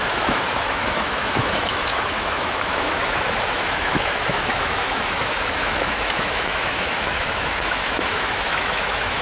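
Steady rushing hiss of a stream flowing, with a few faint crackles of footsteps in dry leaves and brush.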